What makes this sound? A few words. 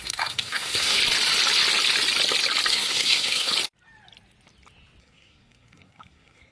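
water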